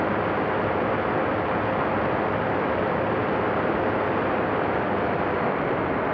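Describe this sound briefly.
Ultralight aircraft in flight.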